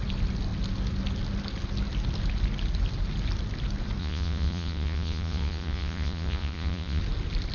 Fu Bell, National Taiwan University - fountain
At the university, fountain
4 March 2016, 15:11